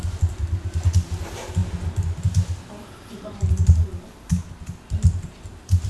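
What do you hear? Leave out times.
Computer keyboard being typed on in quick runs with short pauses, the keystrokes coming through as dull low thumps.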